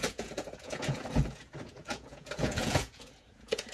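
Hands rummaging through markers and handling things on a tabletop: an irregular run of small clicks, taps and rustles, with a soft knock about one and a half seconds in.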